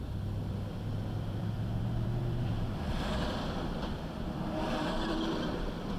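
Vehicle engine heard from inside the cab as it drives off through traffic: a steady low hum, then a louder rush of engine and road noise from about two and a half seconds in as it gets under way.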